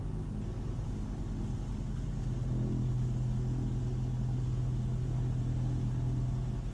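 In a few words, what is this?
mechanical drone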